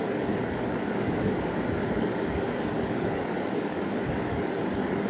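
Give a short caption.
Steady rushing background noise with no distinct events.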